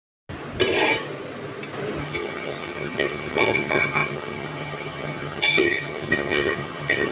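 A plastic serving spoon scraping and knocking inside a metal pressure cooker as boiled meat pieces are scooped out into a steel bowl, with a string of sharp clinks against the metal. It starts about half a second in, after a moment of silence.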